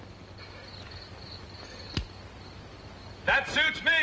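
Gunfire in a shootout: a sharp shot about two seconds in and a louder one about three and a half seconds in. The second is followed at once by a man's wordless cry. Under it all runs the steady hiss and hum of an old film soundtrack.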